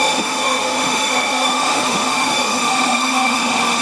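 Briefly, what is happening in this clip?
Fire engine siren heard from inside the cab.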